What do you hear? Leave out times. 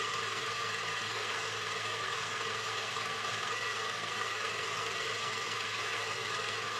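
A faint, steady hum that stays the same throughout, with no separate knocks or steps standing out.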